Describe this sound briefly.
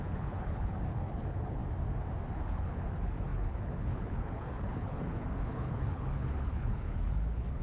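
Steady city road traffic, with cars passing.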